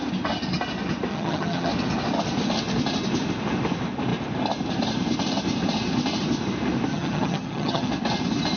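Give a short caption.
Frecciarossa ETR 500 high-speed train rolling slowly along the platform as it comes in to stop.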